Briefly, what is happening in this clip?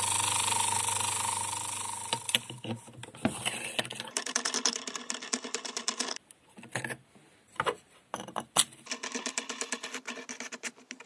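Small electric bench grinder running in two stretches.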